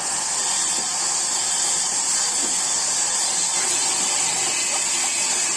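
Sawmill band saw running steadily while its blade rips through a wooden plank, giving a loud, even whine and hiss.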